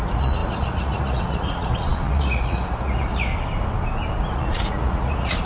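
Outdoor ambience: birds chirping and calling over a steady low rumble. A couple of sharp clicks come near the end.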